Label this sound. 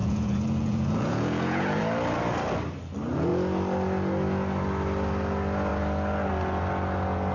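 truck engine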